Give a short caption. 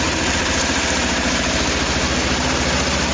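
Cub Cadet 1650 Hydrostatic garden tractor's single-cylinder Kohler engine running steadily at idle.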